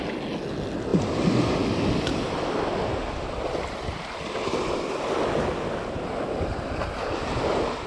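Small surf waves breaking and washing up the sand at the water's edge, swelling and easing, with wind buffeting the microphone.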